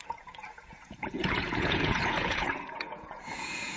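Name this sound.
air bubbles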